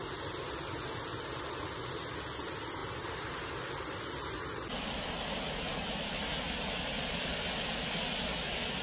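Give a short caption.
Waterfall: water falling over rocks, heard close up as a loud, steady rush.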